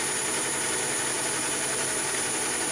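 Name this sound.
lathe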